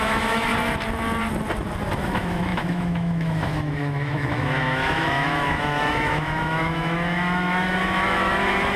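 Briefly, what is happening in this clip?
Race car engine heard from inside the cockpit, running hard throughout.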